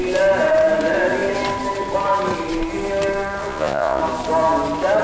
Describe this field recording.
While walking in the Arabic part of Jerusalem I stopped for a while on a little market place. People are passing by and the evening prayer is being announced. (Recorded with Zoom4HN).